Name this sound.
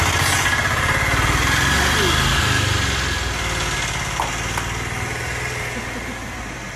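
truck engine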